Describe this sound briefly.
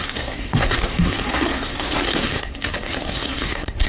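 Chunks of reformed gym chalk crunching and crumbling as bare hands squeeze and rub them, a dense dry crackle with frequent sharp snaps as pieces break apart.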